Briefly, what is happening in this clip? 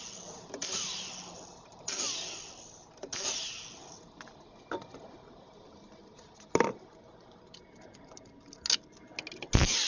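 Hydraulic floor jack pumped by its long handle, about five strokes, each giving a short hissing whoosh. A few sharp metal clicks follow.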